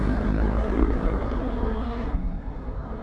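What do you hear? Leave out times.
Boeing E-3D Sentry's four CFM56 turbofan engines roaring on the landing roll.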